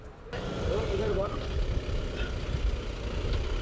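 A police van's engine idling with a steady low rumble, with voices talking over it. The sound changes abruptly about half a second in.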